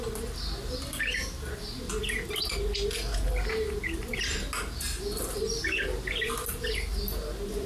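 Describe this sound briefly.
Pair of budgerigars chirping and chattering in short, irregular high chirps.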